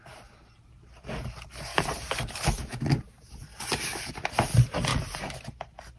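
Paper rustling and scraping as a coloring book page is turned by hand and smoothed flat, in a string of short irregular rustles starting about a second in.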